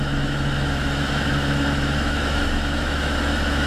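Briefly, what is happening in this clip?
Piper Colt's four-cylinder Lycoming O-235 engine and propeller running steadily in flight, a constant loud drone heard from outside the cabin.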